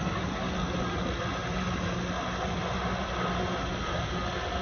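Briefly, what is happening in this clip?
Kubota M6040SU tractor's four-cylinder diesel engine running steadily under load while plowing mud, a continuous heavy rumble with a steady low hum.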